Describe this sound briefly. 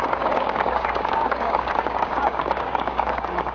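A very large crowd applauding, with dense clapping and a few voices calling out.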